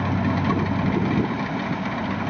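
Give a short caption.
Kubota DC70 combine harvester's diesel engine running steadily under load as the machine cuts and threshes rice.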